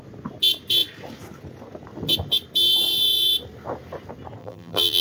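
Vehicle horn honking in short toots: two quick ones, two more, then a long blast of almost a second, and another honk near the end. Under it runs the low rumble of a moving motorcycle.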